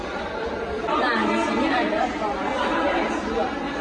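Background chatter: several indistinct voices talking, with no clear words.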